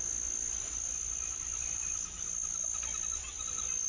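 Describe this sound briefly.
Insects singing in one steady, high-pitched continuous tone, with a low rumble underneath and a few faint short calls.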